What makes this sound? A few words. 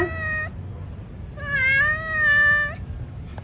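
cat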